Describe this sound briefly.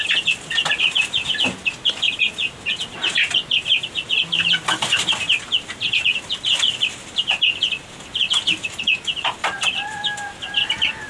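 A brood of young chicks peeping continuously in quick, high chirps.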